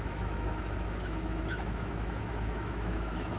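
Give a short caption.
Heavy diesel earthmoving machinery running steadily under load, a constant low rumble with a few scattered sharp clicks.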